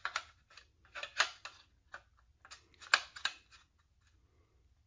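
SATA SSD and its sheet-metal drive cage clicking and scraping against each other as the drive is shifted to line up its screw holes, in three short bunches of clicks. The last two bunches are the loudest.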